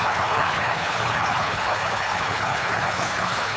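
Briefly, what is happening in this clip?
Boeing 747-400 freighter's four jet engines at takeoff thrust during the takeoff roll: a steady, even rush with faint low engine tones, heard from a distance as the aircraft accelerates down the runway.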